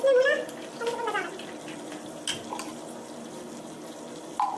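A steel ladle stirs and sloshes liquid in an aluminium pot of soup on the stove, knocking sharply against the pot twice. Brief voices are heard near the start.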